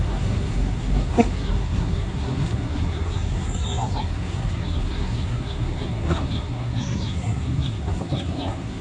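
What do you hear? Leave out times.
Chickens clucking as a flock of fowl feeds on the ground.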